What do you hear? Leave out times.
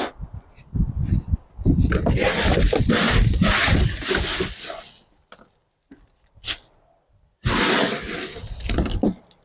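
Rustling and scraping of wood-chip mulch being gathered by hand from the bed of a plastic garden cart, in several separate bursts.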